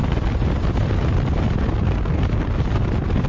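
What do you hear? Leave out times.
Wind buffeting a camera microphone mounted outside a moving 2012 Fiat 500 Abarth, low by the front wheel, mixed with tyre roar on asphalt: a loud, steady, deep rumble.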